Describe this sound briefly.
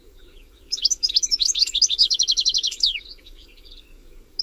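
European goldfinch (Carduelis carduelis) singing.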